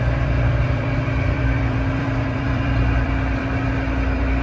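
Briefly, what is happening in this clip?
Ship's engine-room machinery running steadily: a loud, even drone with a constant mid-pitched hum over it.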